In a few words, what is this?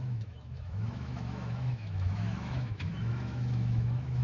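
race car engine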